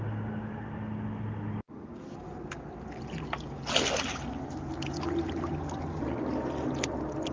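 Distant race cars, a steady low engine drone, until the sound cuts out about two seconds in. Then water trickling and dripping around a kayak, with small clicks and a louder splash about four seconds in, over a fainter low drone.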